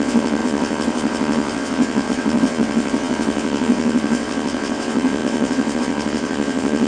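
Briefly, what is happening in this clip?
Home sewing machine stitching free-motion embroidery, its motor humming steadily under dense rapid needle strokes.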